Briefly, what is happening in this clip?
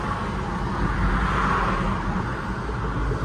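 Steady rumble of a car's engine and road noise heard from inside the moving car, with traffic running on the road alongside.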